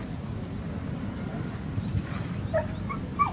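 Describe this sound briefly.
Outdoor ambience.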